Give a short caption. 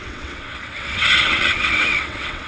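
Wind rumbling over an action camera's microphone while skis or a snowboard carve down firm, packed snow, the edges scraping and hissing in swells with each turn.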